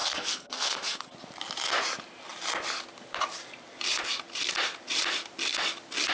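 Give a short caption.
Kitchen knife slicing an onion into thin half-rings on a plastic cutting board.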